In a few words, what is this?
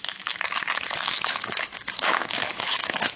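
card pack wrapper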